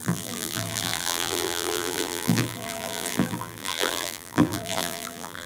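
Water poured from a large aluminium water vessel into a metal cooking pot, splashing steadily, with a few knocks of metal on metal and low hollow tones along the way.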